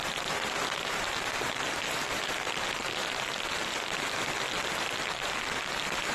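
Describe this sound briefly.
Steady rain falling, a dense, even hiss of countless small drop impacts.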